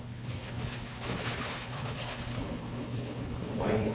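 Paintbrush scratching in a quick run of short strokes, over a low steady hum.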